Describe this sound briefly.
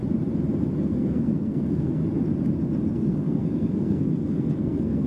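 Boeing 737-700 in flight heard from inside the passenger cabin: its CFM56-7B jet engines and the air rushing past the fuselage make a steady, low, unchanging drone.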